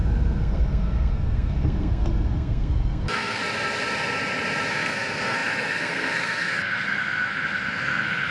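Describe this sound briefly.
Tu-22M3 bombers' Kuznetsov NK-25 jet engines running, a steady rushing noise with a high whine, heard in short clips cut one after another.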